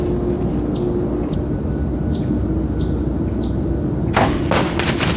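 Bow shot at a whitetail doe: a sharp crack about four seconds in, a second, softer crack a moment later, then a short crackling rush through dry leaves as the deer bolts.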